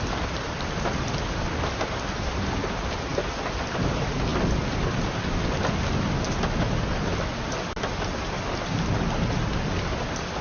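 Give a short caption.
Steady rain falling on a wet street and leaves, a constant hiss, with occasional short low thumps or rumbles.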